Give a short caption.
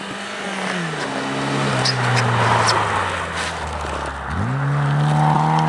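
Mk1 Volkswagen Golf rally car's four-cylinder engine passing close through a snowy corner. The revs fall away as the driver lifts through the bend.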